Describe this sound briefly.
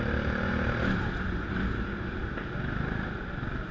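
Go-kart engine running flat out, heard on board the kart, its pitch rising and falling as the kart accelerates and slows through the corners. A few sharp knocks come through.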